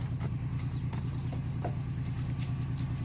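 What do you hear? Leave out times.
A small engine running steadily with an even, fast pulse.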